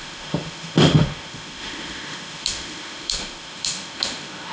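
Small spinning-reel parts being handled and fitted during reassembly: a dull knock and clatter about a second in, then four sharp clicks about half a second apart.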